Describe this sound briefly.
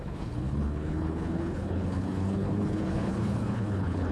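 Car engine and road noise heard from inside the car while driving. The engine note dips briefly.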